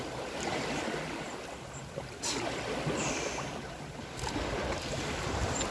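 Shallow seawater lapping and splashing at a pebble shore as people wade in it, with a low wind rumble on the microphone during the second half.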